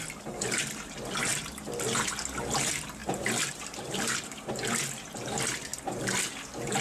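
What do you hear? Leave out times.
Consul CWL16AB 16 kg top-load washing machine agitating its load in water during the wash: steady, rhythmic swishing and sloshing, one stroke after another.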